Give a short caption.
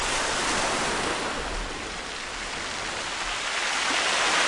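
Ocean surf breaking and washing up the beach.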